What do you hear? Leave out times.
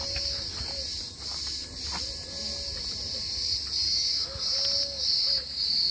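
Cicadas chorusing, a loud high buzz that pulses in a steady rhythm, with scattered footsteps on stone steps and gravel.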